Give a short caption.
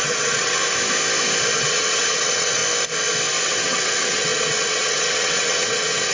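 Small Syil X3 CNC mill spotting holes in aluminium, its spindle running steadily at speed with a high whine and hiss.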